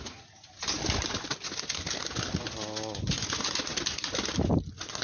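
Domestic pigeons cooing in a loft, one short call standing out about three seconds in, over a busy rustling and clicking.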